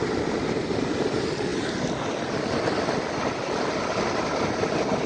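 Longboard's soft urethane wheels rolling over coarse asphalt: a steady rolling rumble.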